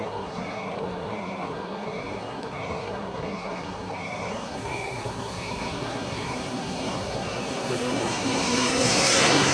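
Heavy truck's reversing alarm beeping steadily at one high pitch, about two beeps a second, over the low running of the diesel engines of race transporter trucks. The engine sound grows louder towards the end and a loud hiss swells up just before the end.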